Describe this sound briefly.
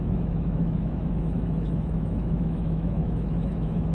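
Steady airliner cabin noise in flight: a constant low roar of engines and rushing air with a steady hum underneath. A few light clicks of plastic meal trays and a fork come through it now and then.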